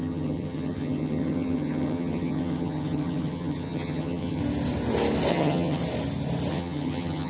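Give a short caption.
Tree mulching machine (wood chipper) running with a steady engine drone, swelling a little louder a couple of times.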